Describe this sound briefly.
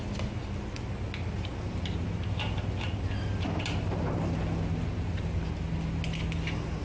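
Light scattered clicks and taps of small metal parts and a gasket being handled and fitted against the front of a small-block Chevy 350 engine block.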